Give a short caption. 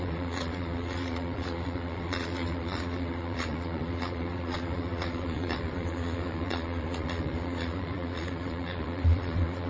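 Close-miked chewing of crunchy charcoal.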